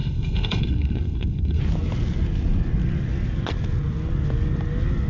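Slingshot being shot, the released rubber bands giving a sharp snap about three and a half seconds in, with a fainter click earlier. A steady low rumble runs underneath.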